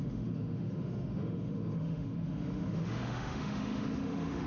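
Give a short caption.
The V8 engine of a Crown Victoria-based Bomber B stock car heard from inside its stripped cabin, running steadily at moderate speed on track.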